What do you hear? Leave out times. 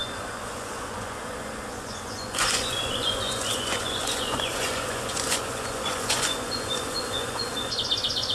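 Honeybee swarm buzzing as a steady, faint hum, with a bird repeating a short high note over and over and a few sharp knocks.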